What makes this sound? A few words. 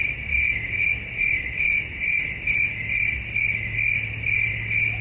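cricket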